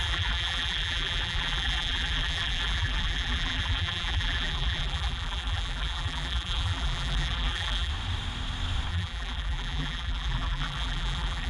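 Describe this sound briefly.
Wind rushing over a bike-mounted camera's microphone as a BMW R1200GS Adventure rides along a dirt track, with the motorcycle's boxer-twin engine and tyres running underneath in a steady rumble.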